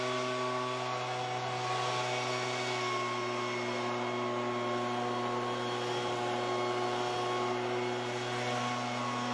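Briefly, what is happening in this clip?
Handheld leaf blower running steadily, blasting loose snow off a car.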